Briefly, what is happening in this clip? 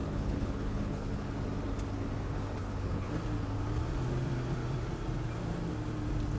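Opel 1204 (Kadett C) four-cylinder engine heard from inside the cabin.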